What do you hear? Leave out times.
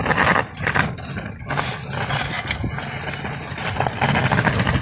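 Homemade remote-controlled plow robot driving on its wheel motors, its plow blade scraping and pushing through snow on pavement. The sound rises and falls as it works.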